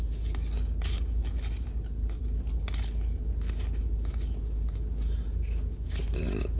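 Baseball trading cards being thumbed through one at a time, with faint slides and clicks of card on card, over a steady low hum.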